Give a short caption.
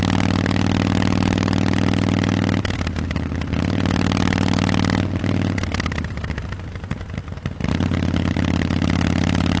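Harley-Davidson Forty-Eight's air-cooled 1200 cc V-twin running through Vance & Hines aftermarket pipes while being ridden.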